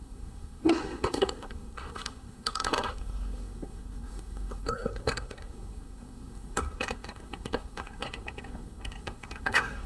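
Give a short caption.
Scattered metal clinks and clicks of engine parts and hand tools being handled and set down while an SR20DET's connecting rods, rod caps and pistons are removed.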